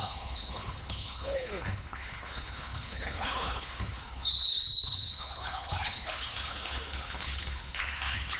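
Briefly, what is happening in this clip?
Youth basketball game sounds in a large gym: a basketball bouncing on the hardwood floor and footwork on the court, with indistinct voices of players and spectators echoing in the hall.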